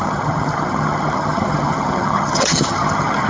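A golf club swung through and striking a golf ball off a range mat: one sharp crack about three quarters of the way through, with a fainter click right after it.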